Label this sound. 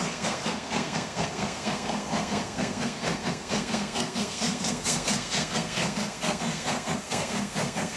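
steam locomotive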